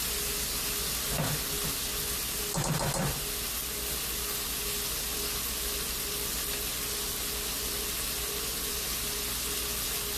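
Sliced Italian sausages with pepper and onion strips sizzling in olive oil in a pot, a steady frying hiss. A utensil knocks against the pot once a bit under one and a half seconds in, then clatters against it several times around two and a half seconds in.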